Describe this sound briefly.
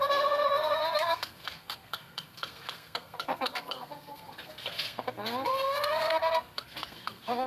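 Aseel rooster crowing several times, each crow starting low, rising.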